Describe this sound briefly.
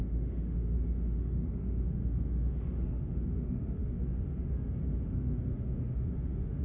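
Steady low road rumble inside a moving car's cabin: tyre and engine noise while driving at a steady speed.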